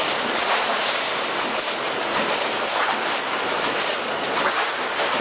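Rotary shear cut-to-length line running, thin sheet metal feeding through the servo-driven shear: a steady, loud mechanical clatter with irregular sharp clicks.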